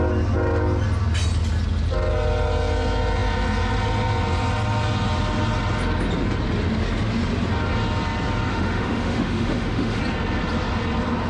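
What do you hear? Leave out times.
Norfolk Southern diesel freight locomotive sounding its horn as the lead engines pass close by: a chord of several tones in a few blasts.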